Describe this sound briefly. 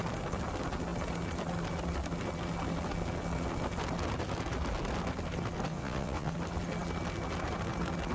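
Light aircraft's engine and propeller running steadily in cruise, heard from an open cockpit with heavy wind rush over the microphone; a constant low hum and a faint high whine under the wind noise.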